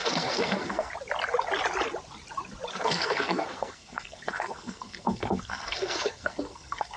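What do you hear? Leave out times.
Double-bladed kayak paddle strokes in calm water.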